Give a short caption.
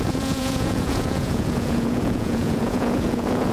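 Multirotor drone's electric motors and propellers buzzing steadily, the pitch wavering only slightly, as picked up by the onboard GoPro, with wind rushing over the microphone.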